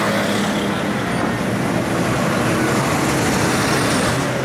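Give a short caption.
Several motorcycle engines running at once as a slow parade of bikes rides past. Their pitch shifts up and down as individual bikes come close and go by.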